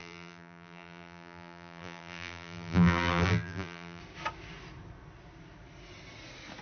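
A sudden loud scraping rub lasting under a second, about three seconds in, followed by a couple of faint clicks, over a low steady background.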